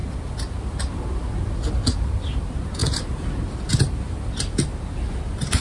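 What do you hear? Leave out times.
Scissors snipping through thick cotton mop-head yarn: a series of faint, sharp snips at irregular intervals.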